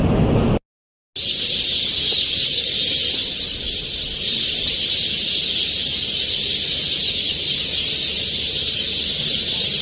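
A dense, steady chorus of many birds chirping together in trees where they are gathering to roost, blending into one continuous high-pitched din. It starts about half a second in, after a brief moment of silence.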